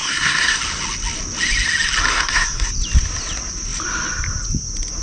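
Steady high-pitched chorus of crickets, with a few fainter animal calls coming and going beneath it and a soft knock about two and a half seconds in.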